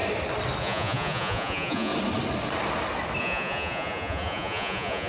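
Badminton racquets striking shuttlecocks: sharp cracks about every second, echoing in a large hall. A few high shoe squeaks on the court floor come in the second half.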